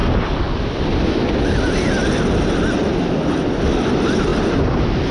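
Surf breaking on the beach, a steady wash of noise, with strong wind buffeting the microphone.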